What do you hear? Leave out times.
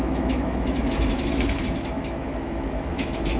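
Cabin noise inside a Credo Econell 12 low-floor bus: a steady low engine and road rumble with a held hum, and scattered creaks and rattles from the interior fittings.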